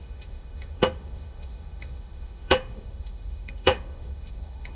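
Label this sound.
metal tapping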